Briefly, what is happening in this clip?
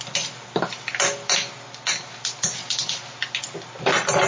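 Metal spatula clinking and scraping against a stainless steel pan in irregular sharp knocks, some with a short metallic ring, as a tempering of chana dal, urad dal and mustard seeds is stirred.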